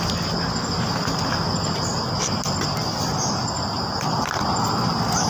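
Steady high-pitched insect chorus in the background, with a few short clicks and knocks of handling; the loudest is a quick cluster of clicks about four seconds in, as the bamboo slingshot is laid down on a wooden stump.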